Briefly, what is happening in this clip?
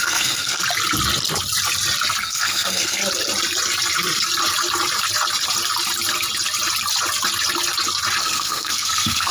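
Water running steadily into a pond tank from an inlet pipe, an even splashing hiss, with a few brief sharp clicks now and then.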